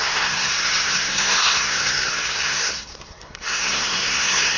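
Electric toothbrush buzzing as its spinning head scrubs the corroded pins of a round multi-pin connector, cleaning the corrosion off the contacts. It stops briefly about three seconds in, then starts again.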